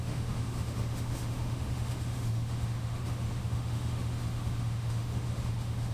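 A GMC pickup truck's engine idling steadily, heard close up under the open hood, with a constant low hum.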